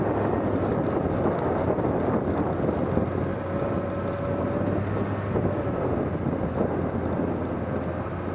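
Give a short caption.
A vehicle engine running steadily under way, its tone drifting slightly in pitch over a constant rushing noise.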